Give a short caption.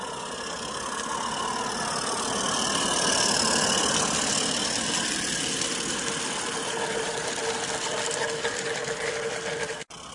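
Small gas-fired live-steam garden railway locomotive, a Regner Konrad on 32 mm gauge track, chuffing and clattering with its train of skip wagons as it runs past.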